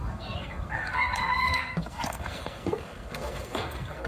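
A rooster crowing once, a held call about a second long starting about a second in, with a few faint clicks around it.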